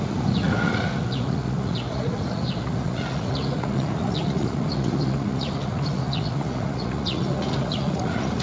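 A steady low engine hum, with short, high chirps from a small bird repeating about twice a second over it.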